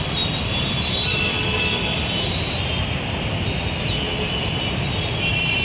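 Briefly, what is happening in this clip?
Congested city road traffic: a steady low rumble of slow-moving cars, buses, auto-rickshaws and motorbikes.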